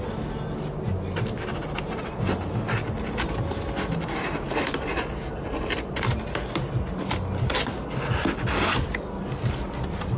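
Cardboard shipping box being opened by hand: flaps rubbing and scraping against each other, with a run of louder crackles and scrapes in the last few seconds as the flaps are pulled open.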